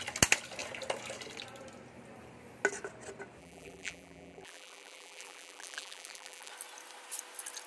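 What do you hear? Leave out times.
Water splashing and dripping as the warm cooling water on top of a DIY thermoelectric generator is changed for cold water.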